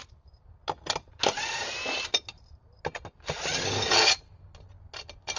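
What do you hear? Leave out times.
Cordless drill-driver backing screws out of a metal mounting plate in several short runs, its motor whining up in pitch each time.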